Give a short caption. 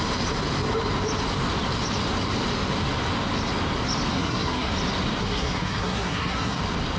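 Steady rumble of distant city traffic, an even background with no single vehicle standing out, and a few faint high chirps scattered through it.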